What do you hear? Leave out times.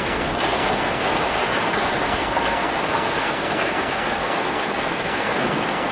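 Heavy rain falling, a steady, even hiss without breaks.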